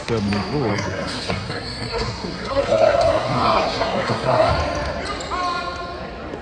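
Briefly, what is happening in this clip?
Basketball game sounds echoing in a large gym: players and spectators shouting, sneakers squeaking on the hardwood and a basketball bouncing.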